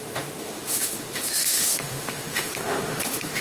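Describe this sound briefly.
Fabric rustling and light scratching as kittens move and paw on a fleece blanket.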